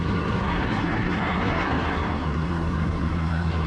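A dump truck's engine running steadily, its tipper bed raised, with a noisy rush that swells and fades in the middle.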